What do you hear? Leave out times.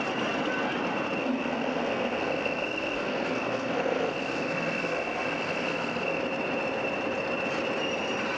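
A pair of British Rail Class 20 diesel locomotives and a rake of old LMS electric coaches passing at low speed. It is a steady rumble of engines and wheels with a constant high-pitched whine over it.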